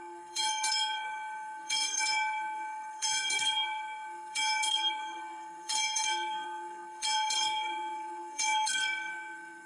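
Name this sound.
crossing bell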